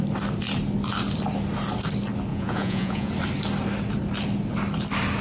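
Close-miked biting and chewing of a fried taquito with a refried-bean filling, heard as many small scattered crunchy clicks over a steady low hum.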